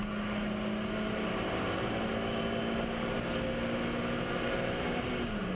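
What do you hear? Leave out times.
Suzuki Swift Sport's 1.6-litre four-cylinder engine running hard at high revs, heard inside the stripped-out cabin over road and wind noise. Its pitch climbs slowly as the car accelerates.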